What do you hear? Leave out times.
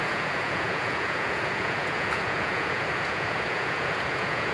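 Steady rush of a flowing river.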